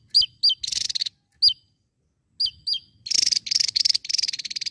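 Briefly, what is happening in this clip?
Javan tesia calling.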